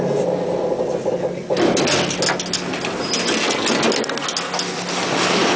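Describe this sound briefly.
Otis traction elevator car running with a steady hum as it arrives at the floor.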